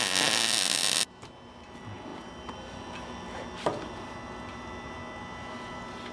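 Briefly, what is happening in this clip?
MIG welder laying a bead along a steel seam.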